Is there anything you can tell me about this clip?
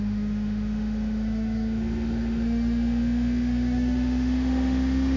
Sound effects > Other mechanisms, engines, machines
Personal battery powered fan - 2
Subject : A small personal usb c battery powered fan. 4 Bladed about 5cm blade to blade. Date YMD : 2025 July 23 Early morning. Location : France indoors. Sennheiser MKE600 with stock windcover P48, no filter. Weather : Processing : Trimmed and normalised in Audacity.